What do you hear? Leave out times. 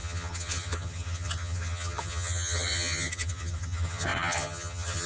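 Scattered small crackles and clicks of dung beetles' hard shells being pulled apart by fingers.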